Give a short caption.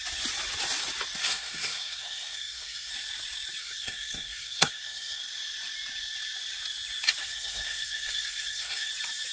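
Steady, high-pitched insect drone, typical of crickets or cicadas, with scattered scrapes and rustles of dry bamboo leaves as a machete digs at a bamboo clump's roots.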